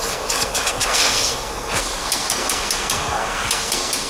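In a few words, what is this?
hand tool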